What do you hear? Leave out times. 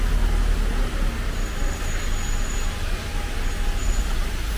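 Street traffic: cars running and passing over a continuous low rumble.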